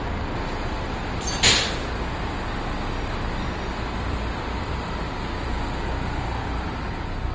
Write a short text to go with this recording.
In the train station platform, Train arrives and leaves